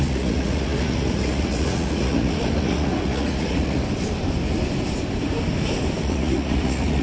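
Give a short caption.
Freight cars of a Union Pacific manifest train rolling past, a steady, loud sound of steel wheels on rail.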